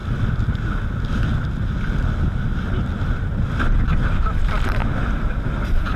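Water rushing and splashing under a towed inflatable tube, with wind on the microphone. It turns louder and rougher about three and a half seconds in as the tube bounces across the boat's wake, with splashes toward the end.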